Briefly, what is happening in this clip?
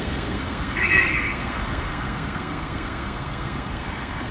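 Street traffic: cars passing on the road alongside, a steady low rumble of engines and tyres.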